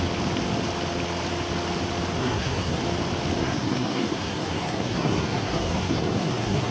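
Steady rushing noise of a boat underway on a river, with a faint steady engine hum beneath the rush of water and wind.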